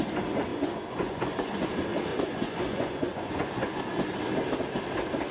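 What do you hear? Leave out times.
Passenger coaches passing close by at speed: a steady loud rush of wheels on the rails, with many sharp clicks as the wheels run over the rail joints.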